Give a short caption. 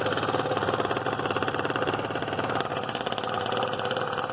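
Scroll saw running with a No. 7 Pegas modified-geometry blade, cutting a circle through a wooden board.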